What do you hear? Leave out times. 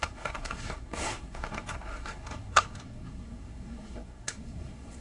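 Small screwdriver turning out the screws of a Toshiba Satellite C660 laptop's plastic bottom cover.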